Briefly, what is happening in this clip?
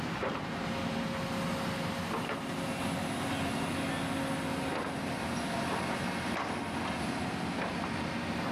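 Cat excavator's diesel engine running steadily under load while its hydraulic drive head screws a helical pipeline anchor into the ground. The engine hum shifts in pitch a few times, with scattered sharp metallic clanks.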